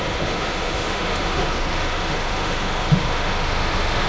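Isuzu D-Max pickup's diesel engine running at low speed as the truck crawls up a steep off-road slope, growing slowly louder.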